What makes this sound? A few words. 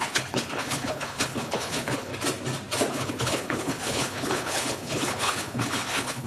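hand plane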